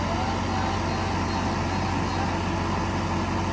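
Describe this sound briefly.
Two diesel farm tractors, a Sonalika 750 and a New Holland 3630, revving up and working against each other in a tractor tug-of-war.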